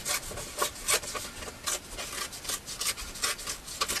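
Paper scraps being handled and rubbed against a paper page, giving a run of irregular, crisp rustles and scrapes.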